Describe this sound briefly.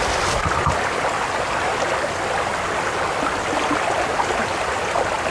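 Small mountain creek flowing over a gravel bed, a steady babbling rush of water.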